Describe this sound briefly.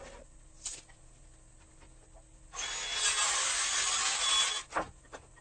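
Handheld circular saw crosscutting pine boards.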